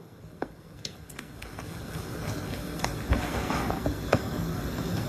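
Large pot of water boiling on a gas hob, faint, with a few light clicks at first; a soft steady bubbling grows from about one and a half seconds in as the boil picks up.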